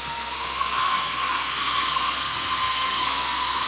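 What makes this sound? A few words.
model train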